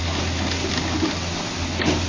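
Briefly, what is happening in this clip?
A boat's motor running steadily with a low hum under a constant rush of wind and water.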